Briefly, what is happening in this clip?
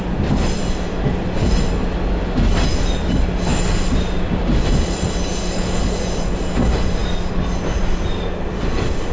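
Akechi 100 diesel railcar, with a Niigata DMF13HZ engine and TACN-22-1601 transmission, heard from inside while accelerating on the line.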